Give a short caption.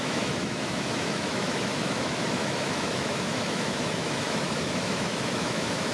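Cave Falls, a wide, low waterfall on the Fall River, rushing steadily: an even, unbroken wash of falling water.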